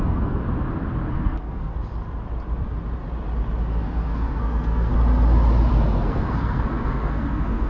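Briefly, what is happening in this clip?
Outdoor ambience of steady noise with a deep low rumble, like road traffic, with no speech.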